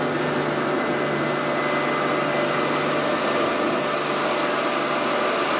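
Twin Yamaha 300 outboard engines running steadily with an even hum.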